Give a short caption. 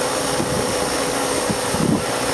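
Electric RC helicopter (Ikarus Eco 8) spooling up.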